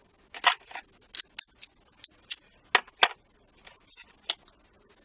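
Chrome steel sockets clicking and clinking as they are fitted onto a 3/8-inch ratchet and set back into a plastic case: about ten sharp, irregular clicks.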